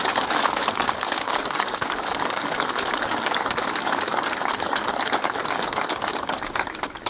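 Crowd applauding, a dense patter of many hands clapping that dies away shortly before the end.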